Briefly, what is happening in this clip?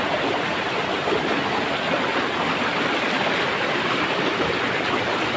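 Shallow stream rushing and splashing over river rocks in small cascades, a steady even rush of water.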